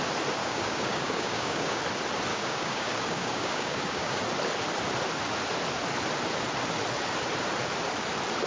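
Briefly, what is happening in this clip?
Water falling underground at a rapid rate: a steady, unbroken rush of pouring water.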